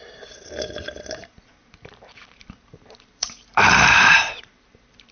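A man's loud, raspy scream, "Aaahh!", about four seconds in, lasting under a second. It comes just after a sharp click, with softer vocal noises about a second in.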